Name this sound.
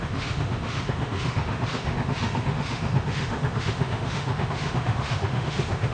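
steam locomotive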